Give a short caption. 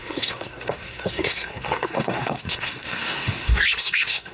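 Small dog chewing and gnawing on a toy.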